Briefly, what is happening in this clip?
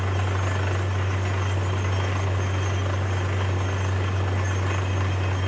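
Borewell drilling rig running steadily.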